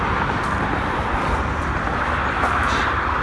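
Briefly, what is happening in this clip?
Highway traffic: a steady hiss of passing vehicles' tyres that swells and eases slowly.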